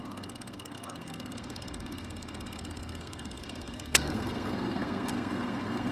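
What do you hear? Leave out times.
Film projector running: a steady motor hum with a rapid ticking clatter.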